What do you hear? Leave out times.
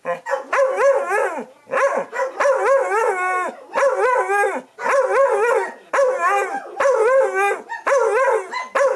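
A dog making a long run of about twenty short, wavering vocal calls, its pitch sliding up and down within each, in quick succession with brief gaps: the back-and-forth grumbling 'talk' of a dog arguing.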